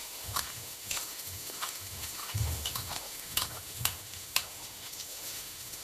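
A spoon scraping and tapping thick masala paste out of a glass bowl into a frying pan of stuffed brinjals. It gives a series of sharp clinks over a faint sizzle of oil in the pan.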